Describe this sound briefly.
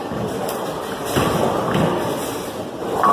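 Bowling alley: a bowling ball rolling down the lane with a steady rumble.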